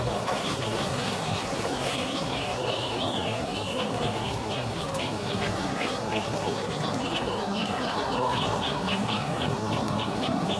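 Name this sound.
pouring water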